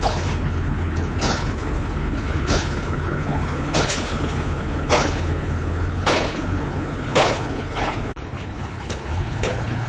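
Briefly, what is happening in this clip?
Diesel engines of heavy construction machinery running, the engine note rising and falling in steps, with repeated sharp metallic clanks and knocks.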